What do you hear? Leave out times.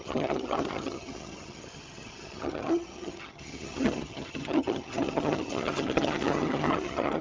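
Specialized Stumpjumper mountain bike riding a dirt trail: steady tyre and wind noise with frequent clatter and knocks from the chain and frame over bumps.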